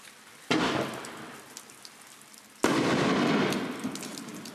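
A 3-inch, 9-shot fireworks finale cake firing: two loud booms about two seconds apart, each sudden and then trailing off over a second or two with scattered crackle.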